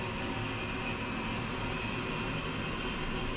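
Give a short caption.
Steady mechanical hum and rumble of a turning Ferris wheel, heard from inside its enclosed gondola, with a low drone and a few faint steady higher tones.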